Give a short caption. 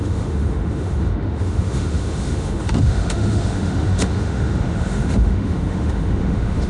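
Car interior while the car creeps forward: a steady low engine and road rumble.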